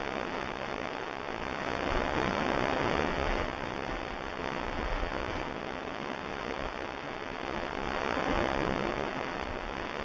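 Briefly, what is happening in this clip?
Ocean surf: waves washing in and drawing back.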